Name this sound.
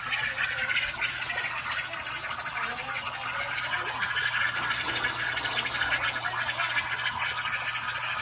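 pouring water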